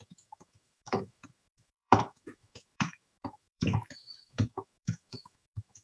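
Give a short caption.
Computer keyboard being typed on.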